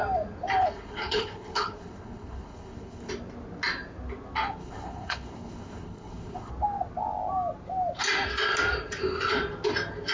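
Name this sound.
dove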